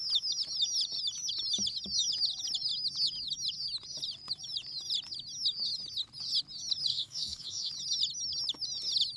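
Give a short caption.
Dozens of young chicks peeping without pause, many high-pitched calls overlapping into a dense chorus.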